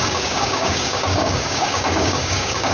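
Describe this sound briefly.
Steel spatula stirring and scraping a thick onion-tomato masala paste frying in oil in a steel kadhai.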